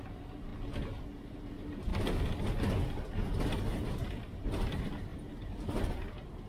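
Cabin noise of a moving Scania-engined bus: a steady engine drone with the body panels, windows and fittings rattling and knocking, the jolting of a rough-riding suspension. The rattling grows louder about one and a half seconds in and comes and goes in stretches.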